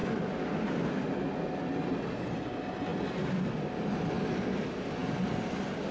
Poznan, Strozynskiego street. - fright train crossing
a long fright train passes quickly. recording right at the barrier. a group of students waiting for the train to pass. after the barrier opened there were some glitchy noises coming from the mechanism. you can hear them around 1:45 - 1:50. (sony d50)
Poznań, Poland